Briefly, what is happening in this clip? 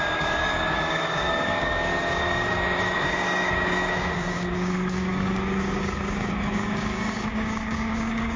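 Formula Renault single-seater's four-cylinder engine running hard at speed, its note climbing slowly.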